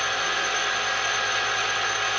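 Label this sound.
metal lathe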